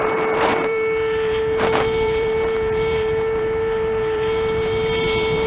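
Onboard audio of an RC flying wing's brushless electric motor whining at a steady pitch, with wind buffeting the microphone in gusts about half a second in, around two seconds in and near the end.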